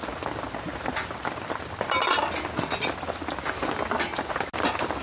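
Metal ladle stirring a pot of simmering sour catfish soup, then a metal pot lid clinking and clanking as it is set on the pot about two seconds in, with a smaller clink a second later. A steady hiss of rain runs behind.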